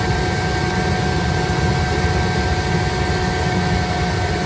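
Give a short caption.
Autoterm Air 4D diesel air heater running: a steady blower-fan whir with a constant whine over a low rumble.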